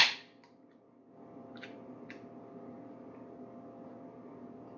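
An aluminium beer can of coffee stout cracked open by its pull tab: a sharp pop with a short hiss right at the start. Two light clicks follow about two seconds in, over a steady low hum.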